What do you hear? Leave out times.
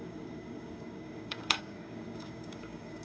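Steady electrical hum with a faint high whine, broken by a few sharp clicks and taps from small parts and tools being handled on a wooden workbench.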